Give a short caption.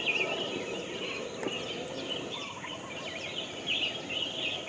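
Many small birds chirping and calling at once, a dense chorus of short, high calls.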